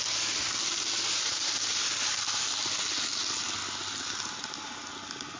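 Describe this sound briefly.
N gauge model electric train running on the track out of view.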